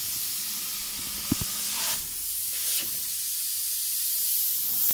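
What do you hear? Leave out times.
Spray-foam gun hissing as polyurethane insulation foam is sprayed into a wall cavity: a steady high hiss that swells in several short surges.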